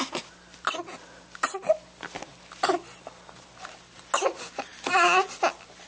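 Newborn baby fussing with short whimpers and coughing grunts, then breaking into a loud, sustained wail near the end, upset at having his diaper changed.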